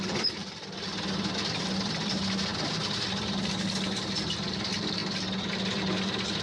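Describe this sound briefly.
Old farm tractor's engine running steadily while the tractor drives over a rough dirt track.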